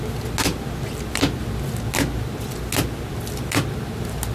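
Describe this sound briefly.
Rigid plastic top loaders holding trading cards clicking against one another as the cards are flipped through one at a time.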